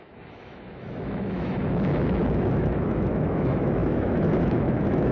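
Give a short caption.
Rocket launch roar.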